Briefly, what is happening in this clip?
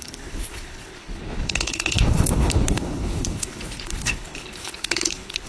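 A hammer tapping a sheet-lead roof down over the rim of a log, in quick runs of sharp taps broken by short pauses.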